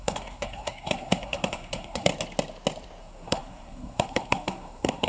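Airsoft gunfire: a string of sharp, irregular shots, some in quick runs and some spaced apart, about two dozen in all.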